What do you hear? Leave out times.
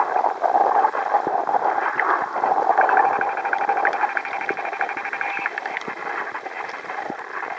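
Muffled underwater noise picked up by a camera submerged in the sea: an uneven, narrow-band hiss and rush, with a few scattered faint clicks.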